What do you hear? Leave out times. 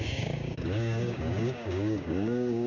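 Enduro motorcycle engine revving hard under repeated throttle, its pitch rising and falling again and again as the bike is worked up a steep rocky climb.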